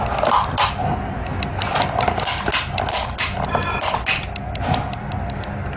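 Irregular small plastic clicks and taps from handling the opened plastic base of a table fan and its wiring, thickest in the first second and again around the middle.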